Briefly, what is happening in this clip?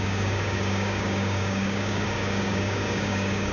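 A 4WD vehicle's engine running under load as it drives along a rough dirt track.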